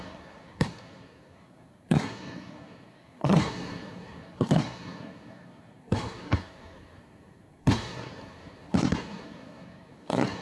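Aerial firework shells bursting overhead: about a dozen sharp bangs, roughly one a second with a few close doubles, each trailing off in a rolling echo.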